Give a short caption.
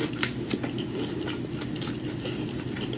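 A person biting into and chewing tortilla taco boats: faint, irregular wet mouth clicks and smacks over a steady low hum.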